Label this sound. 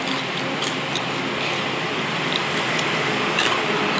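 room noise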